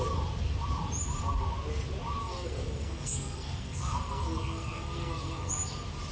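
Short, high bird chirps a few times, over a steady low background rumble.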